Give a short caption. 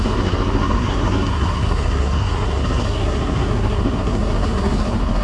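Sailboat's inboard diesel engine running steadily while motoring, with an even low pulsing hum.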